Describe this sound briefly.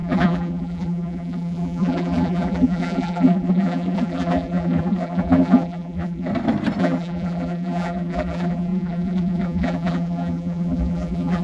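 Hidromek 102S backhoe loader's diesel engine running steadily under hydraulic load while the backhoe digs, with scattered knocks and scrapes of the bucket working through stony soil.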